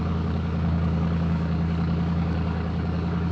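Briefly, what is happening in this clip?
Drag race car engines idling at the starting line with a steady, lumpy low note.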